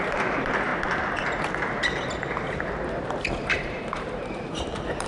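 Table tennis rally: a celluloid ping-pong ball clicking sharply off the paddles and the table, roughly two to three hits a second at an uneven pace, over the steady background of a large hall.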